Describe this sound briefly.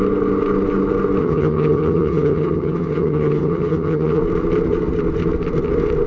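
Snowmobile engine running on the move, its pitch drifting up and down with the throttle.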